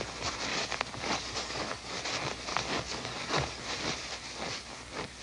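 Footsteps crunching on hard, dry snow at a brisk, uneven pace, growing a little fainter near the end.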